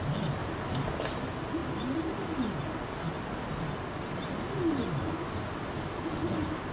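Dobot robot arm's stepper motors whining as the arm moves. The pitch rises and falls in arcs several times as each move speeds up and slows down. There is one sharp click about a second in.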